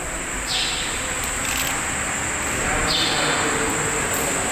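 Insects outside making a steady high-pitched drone, with short high chirps about every two seconds.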